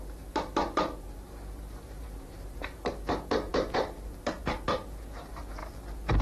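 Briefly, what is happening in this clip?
Small hammer tapping nails into a wooden stretching board to fix a fox skin, light sharp taps in several quick runs.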